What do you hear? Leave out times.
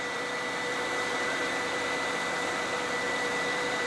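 Fishing boat's engine running steadily: a constant drone and hiss with a thin, steady whine through it.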